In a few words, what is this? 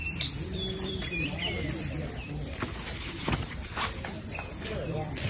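insects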